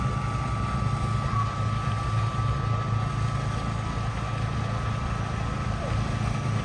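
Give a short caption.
Steady low motor hum with a constant thin whine above it, unchanging throughout.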